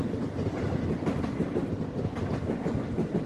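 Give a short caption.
Electric commuter train running past, its wheels clattering over rail joints and points in quick, irregular clicks; the noise starts abruptly.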